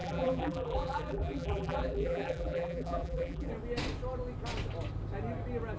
Brooklyn, Bedford Avenue.
A conversation about a bike parking spot.
By JM Charcot.